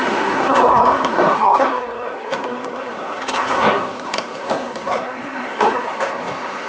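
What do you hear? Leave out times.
A puffed-cake popping machine, puffing barley in its heated molds, runs with a steady mechanical whine. Several sharp knocks and pops come at uneven intervals as the mold heads work.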